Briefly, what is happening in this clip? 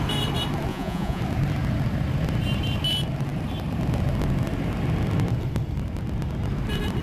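Steady engine and road rumble inside a moving Tempo Traveller minibus in city traffic. Vehicle horns sound several times.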